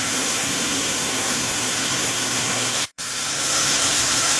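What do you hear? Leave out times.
Steady machine-shop background noise: a constant mechanical hum and hiss from running machinery.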